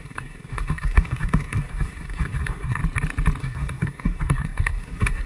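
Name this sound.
dirt bike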